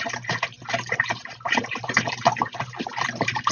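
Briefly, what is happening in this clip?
Water jets of two small tabletop fountains splashing and pattering back into their plastic basins: a steady, dense splashing with a low hum underneath.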